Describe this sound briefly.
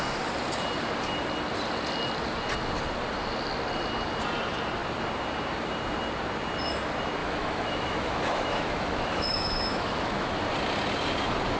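City street traffic running steadily, swelling as a large vehicle passes close by with a whine.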